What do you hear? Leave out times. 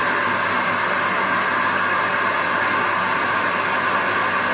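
Steady hiss of compressed air blowing into a small oscillating engine model, over the air compressor that powers it, which is really loud.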